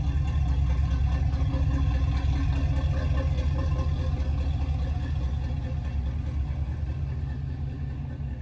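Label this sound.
pickup truck engine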